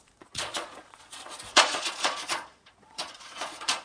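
Aluminium stepladder being handled and set up: a run of knocks and scrapes, the loudest a sharp knock a little under halfway through.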